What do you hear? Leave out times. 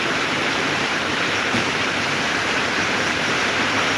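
Electric fans running: a steady rush of moving air and motor hum.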